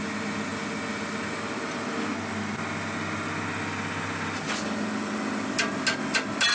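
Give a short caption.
Forging press running with a steady hum.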